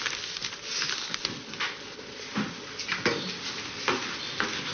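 Food frying in a pan: a steady sizzle with many small crackles and sharp clicks.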